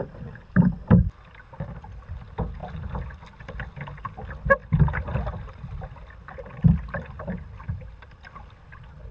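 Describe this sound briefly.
Sea kayak being paddled: irregular splashes of the paddle blades and water slapping against the hull, over a low rumble of water and air on the microphone.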